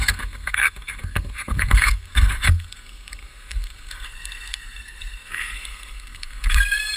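Mountain bike knocking and clattering as it is handled on the snow for about three seconds, then rolling quietly down a snow-covered trail. A few brief high squeals come in the middle and near the end.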